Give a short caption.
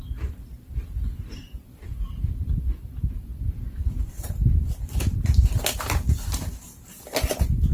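A person chewing thin, crispy Cheez-It Snap'd crackers close to the microphone.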